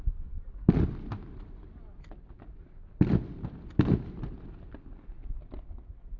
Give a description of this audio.
Matsu Pilgrimage Procession, Firecrackers and fireworks